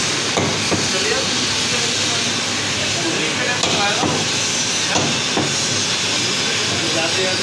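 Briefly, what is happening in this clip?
Butcher's cleaver chopping mutton on a wooden tree-trunk block.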